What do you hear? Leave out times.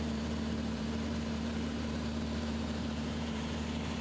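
Cessna's single piston engine and propeller running steadily in flight, heard inside the cabin as a constant low drone over a steady rush of air and engine noise.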